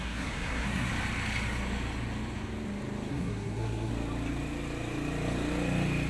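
A motor vehicle's engine running nearby, a low rumble whose pitch shifts and which grows louder in the second half.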